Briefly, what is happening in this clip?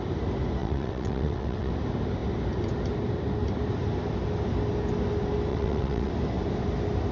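Semi truck cruising on the highway, heard from inside the cab: a steady low drone of engine and tyre noise.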